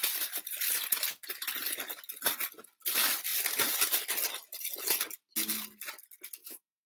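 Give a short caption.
Aluminium foil crinkling and crackling as a folded foil packet is unfolded and smoothed out by hand, in a continuous run of rustles with a few short pauses.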